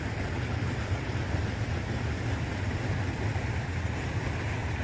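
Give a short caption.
Steady outdoor rushing noise with no distinct events, even in level throughout.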